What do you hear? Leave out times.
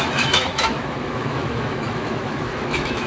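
Factory machinery running steadily.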